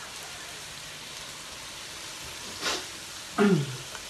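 Mala skewers sizzling faintly on a tabletop grill. About three seconds in comes a short breathy puff, followed by a brief vocal sound that falls in pitch from a person eating, the loudest thing here.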